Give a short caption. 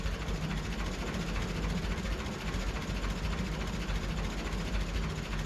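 1924 Fordson Model F tractor's four-cylinder side-valve engine idling slowly and steadily.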